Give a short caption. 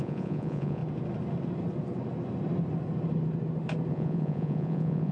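The Volvo diesel engine of a 1997 Steyr SL 12 bus running steadily at road speed, heard from inside the passenger cabin over steady tyre and road noise.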